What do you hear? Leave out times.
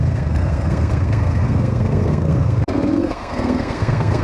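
Enduro dirt bike engine running hard on a rocky trail, the throttle opening and closing in repeated surges.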